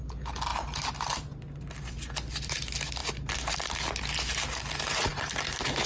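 Paper wrapper being crumpled and torn off a small toy piece by hand: irregular crinkling and crackling rustles, busier in the second half.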